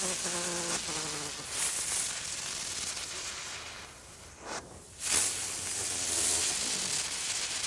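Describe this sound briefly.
Ground fountain firework (a Keller 'Zauberbox') spraying sparks with a loud hiss that comes in several phases.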